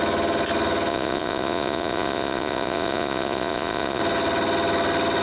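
Warco WM16B milling machine running steadily while the cutter traverses back across the block, taking a light spring pass. A few light ticks are heard here and there.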